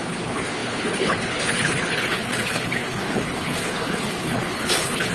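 Water trickling and splashing into a stainless steel basin as a wet washcloth is dipped and wrung out, in two short spells: one about a second in and another near the end.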